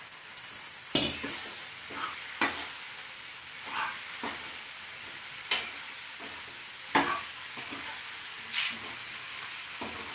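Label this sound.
frying food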